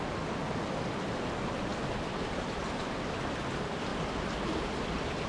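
Steady rushing of running water.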